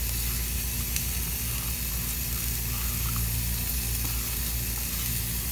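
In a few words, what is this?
hiss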